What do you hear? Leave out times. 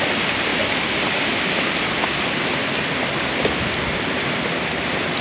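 Steady rush of fast-flowing river water, an even hiss with no pitch and a few faint clicks.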